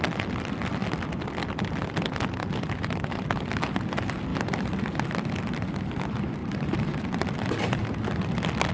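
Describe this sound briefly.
Steady rain falling on wet ground, an even hiss sprinkled with many small sharp drip taps.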